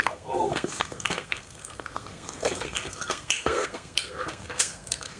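Close-miked chewing of mochi ice cream: wet, sticky mouth sounds with many small clicks and smacks as the soft rice-dough skin and chocolate cookie-dough ice cream filling are eaten.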